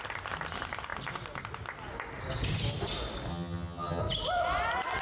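Basketball dribbled on a hardwood gym floor during live play, a run of sharp bounces, with short sneaker squeaks about four and a half seconds in.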